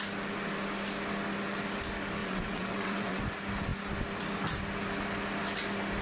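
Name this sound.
appliance hum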